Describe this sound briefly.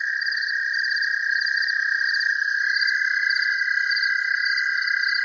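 Insects chirping faintly.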